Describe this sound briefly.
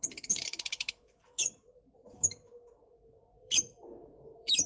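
Lovebirds making shrill chirps in short bursts.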